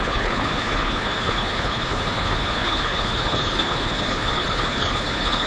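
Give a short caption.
A train running on the line: steady rolling noise with a whine.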